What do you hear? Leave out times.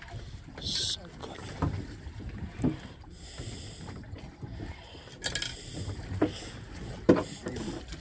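Wind buffeting the microphone and a steady low rumble of sea and hull noise on a small boat, with a few short knocks and faint voices.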